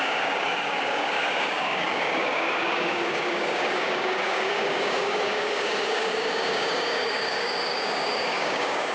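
Electric commuter train accelerating out of an underground station, its traction motors giving a slowly rising whine over the steady running noise of the wheels on the rails. A higher whine joins in for a couple of seconds near the end.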